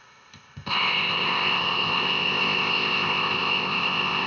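A few quick clicks, then about a second in the steady running of combine harvesters threshing sesame shocks in the field starts abruptly: a constant, loud engine-and-machinery noise with several steady tones.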